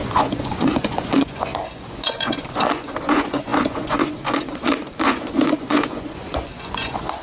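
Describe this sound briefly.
Close-miked chewing of hard eating chalk.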